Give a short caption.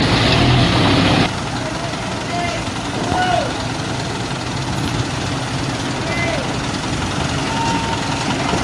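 A container truck's diesel engine running with a steady low hum, under people talking.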